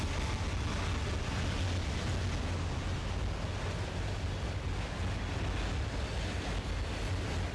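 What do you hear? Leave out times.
Train rolling past close by: a loud, steady low rumble with dense noise throughout.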